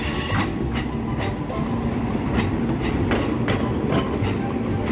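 A diesel-hauled passenger train passes close at speed: the locomotive goes by and then the coaches rumble past, their wheels clacking over the rail joints every half second or so.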